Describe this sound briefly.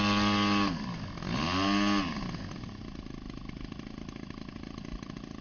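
DLE-55 55cc single-cylinder two-stroke gasoline engine on a large RC Decathlon model plane, idling steadily.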